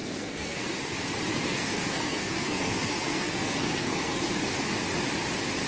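Shallow river water rushing steadily, churning white where it pours out of a culvert.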